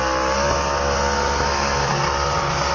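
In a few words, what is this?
truck engine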